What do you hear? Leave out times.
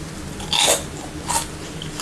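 Close-miked crunching and chewing of crisp fried Indian snacks.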